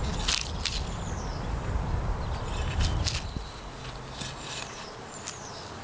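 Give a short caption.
Small hand trowel digging into garden soil: short irregular scrapes and clicks as the blade works the earth. Birds chirp now and then.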